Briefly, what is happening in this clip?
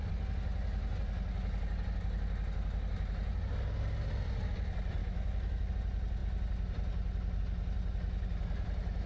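Harley-Davidson Road Glide's V-twin engine being started: after a faint hum with the ignition on.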